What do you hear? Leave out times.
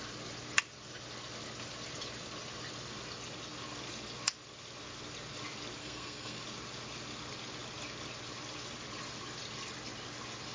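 Steady trickling and splashing of water circulating in a saltwater aquarium, over a low steady hum.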